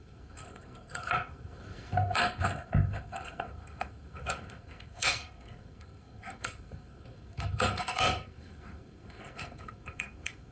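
Metal parts of a Gevarm .22 LR carbine being handled and fitted together by hand: a series of sharp clicks and light clatter, loudest about two, five and seven and a half seconds in.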